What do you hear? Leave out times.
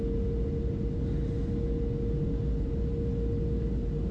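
Cabin noise inside a Boeing 737-800 on final approach with flaps extended: the CFM56 engines and rushing airflow make a steady, loud rumble with a constant mid-pitched drone running through it.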